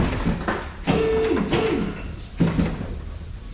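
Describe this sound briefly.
Workshop handling noises.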